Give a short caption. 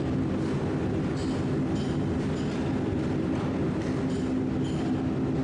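Machinery of a rotary furnace for lead smelting running.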